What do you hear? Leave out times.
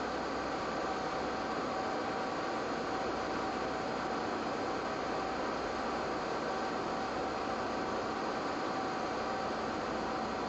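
Fire engines' engines and pumps running steadily under load as they supply the hose streams: a loud, unchanging machine noise with several held tones.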